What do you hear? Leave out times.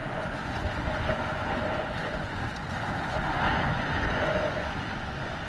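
Snowboard sliding and scraping over groomed snow during a run, with wind buffeting the action camera's microphone.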